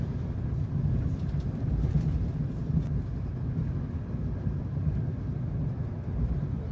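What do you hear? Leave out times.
Egyptian National Railways passenger train running, heard from inside the coach: a steady low rumble of the carriage and its wheels on the rails.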